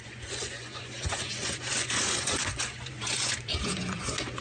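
Crinkling and rustling as plastic packaging and the headphones' fabric-covered hard case are handled, with scattered small clicks, loudest around the middle.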